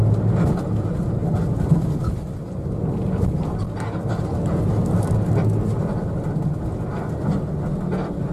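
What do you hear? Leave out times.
Cabin sound of a Mercedes-Benz OH1526 coach on the move: a steady low drone of the rear-mounted diesel engine mixed with road and tyre noise, with small knocks and rattles from the body.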